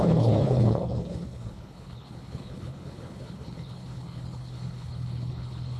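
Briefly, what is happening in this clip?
2000 Jaguar XJ8's V8 through a full aftermarket exhaust (long-tube headers, X-pipe, straight pipes into Mina Gallery mufflers), heard at the tailpipes: a deep, throaty idle broken by three free revs that climb and fall back to idle.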